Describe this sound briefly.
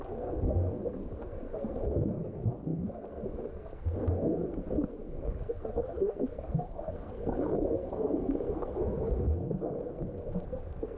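Water sloshing and gurgling around a submerged action camera, heard through its waterproof body. The sound is low, muffled and irregular, swelling and easing unevenly throughout.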